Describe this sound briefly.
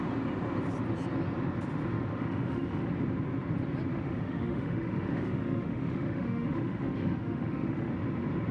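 Steady car road and engine noise heard from inside the cabin while driving at highway speed, a low even drone.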